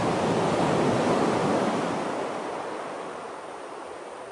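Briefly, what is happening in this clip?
Rushing water noise in the lobster's tank. It swells and fades.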